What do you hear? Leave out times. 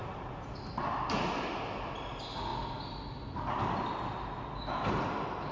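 Racquetball rally.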